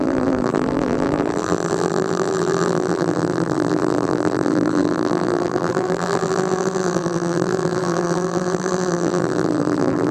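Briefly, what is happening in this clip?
A micro quadcopter's brushless motors (1811 2000 kV) spinning 5030 Gemfan propellers in flight, heard from on board.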